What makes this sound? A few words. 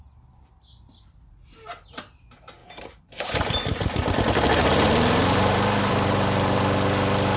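lawn mower engine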